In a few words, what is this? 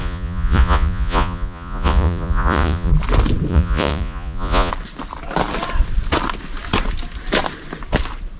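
footsteps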